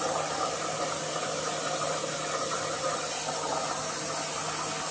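CNC plasma torch cutting through sheet metal: a steady, even hiss of the plasma arc with a low steady hum beneath it.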